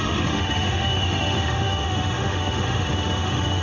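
Refrigeration condensing unit running: a steady hum from its compressors and condenser fans, with a few faint steady tones over it.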